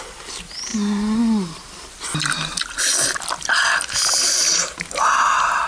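A person eating: a short hummed "mmm" that falls at the end about half a second in, then a run of chewing and smacking noises mixed with a wooden spoon scraping through food in a pan.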